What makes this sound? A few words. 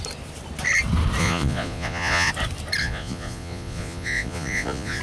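animal calls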